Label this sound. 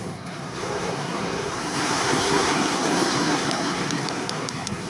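sea waves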